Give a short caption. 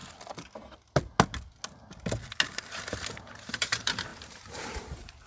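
Irregular knocks, clicks and soft rustling of someone moving about and handling gear close to the microphone.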